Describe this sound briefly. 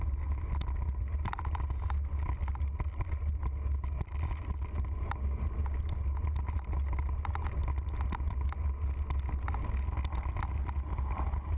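Mountain bike ride on a dirt trail heard from a camera carried on the bike: a steady low rumble of wind and trail vibration on the microphone, with scattered knocks and rattles as the bike goes over bumps.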